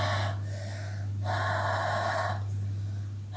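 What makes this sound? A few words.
breathing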